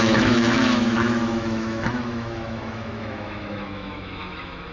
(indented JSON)
{
  "title": "Silverstone Circuit, Towcester, UK - british motorcycle grand prix ... 2021",
  "date": "2021-08-28 14:10:00",
  "description": "moto grand prix qualifying one ... wellington straight ... dpa 4060s to MixPre3 ...",
  "latitude": "52.08",
  "longitude": "-1.02",
  "altitude": "157",
  "timezone": "Europe/London"
}